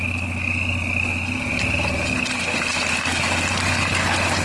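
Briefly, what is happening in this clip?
Supercharged Toyota Land Cruiser 80-series straight-six running at low speed as the truck crawls through mud and slush.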